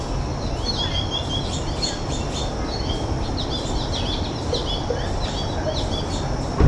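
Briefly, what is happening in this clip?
Many short, high chirps and twitters from a flock of American goldfinches at a seed feeder, over a steady low rumble.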